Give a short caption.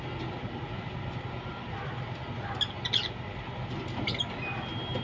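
A flock of Fischer's lovebirds chirping.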